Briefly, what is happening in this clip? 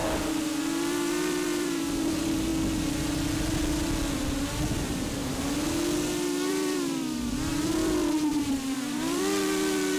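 Racing quadcopter's motors and propellers buzzing, recorded by the camera on board, the pitch swelling and dipping several times as the throttle changes.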